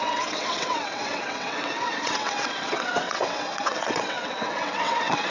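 Traction Hobby KM5 1/8-scale RC crawler's electric motor and gears whining, the pitch wavering up and down with the throttle, as it crawls over rock. Scattered clicks and knocks of the tyres and chassis on stones, loudest in a short cluster a little past the middle.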